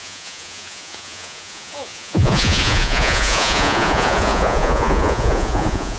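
Movie-style explosion sound: a sudden loud blast about two seconds in, followed by a deep rumble that fades slowly over the next five seconds.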